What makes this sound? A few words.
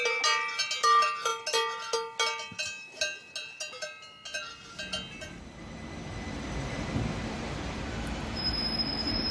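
train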